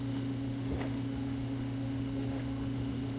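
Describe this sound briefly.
Steady low hum of a laundry machine running, holding an even pitch, with a few faint small clicks over it.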